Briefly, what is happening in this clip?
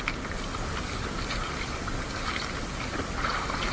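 Sea water lapping and splashing against a small wooden outrigger fishing boat over a steady low rumble.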